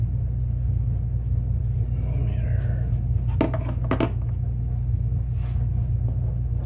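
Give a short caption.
Small clicks and knocks of hand tools and plastic parts being handled while fitting a snowmobile oil tank, over a steady low hum.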